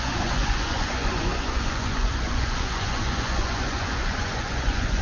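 Steady outdoor background noise: a constant low rumble with a hiss above it and no distinct events.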